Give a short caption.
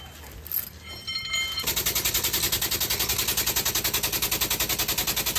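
Compressed-air tools at work on a light truck's wheel.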